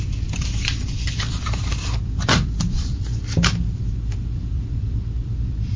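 A bar of soap being taken out of its cardboard box: crinkling and tearing of the packaging, a sharp snap about two seconds in and a smaller one about a second later, then faint handling.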